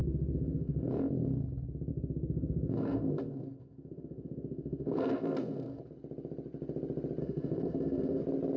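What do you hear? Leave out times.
KTM 390 Duke's single-cylinder engine running through a Lextek XP10 aftermarket silencer, stationary and revved again and again. First come several slow rises and falls in engine speed.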